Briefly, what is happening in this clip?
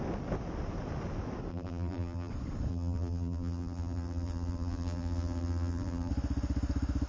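Motorcycle heard from the rider's helmet camera, with wind rushing over the microphone at speed.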